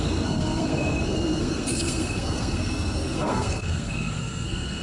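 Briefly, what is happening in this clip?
Outdoor ambience of steady, high-pitched insect calls over a low background rumble.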